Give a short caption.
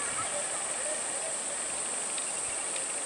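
Steady high-pitched drone of insects.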